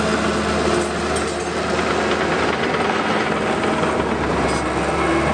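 Crawler bulldozer's diesel engine running steadily, with a few short metallic clanks.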